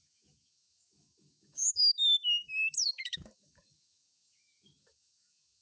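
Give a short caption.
Brown-chested jungle flycatcher singing.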